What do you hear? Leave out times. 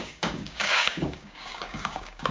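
Irregular clicks, knocks and short rustles from mountain-bike parts being handled and fitted during assembly, with a few louder knocks.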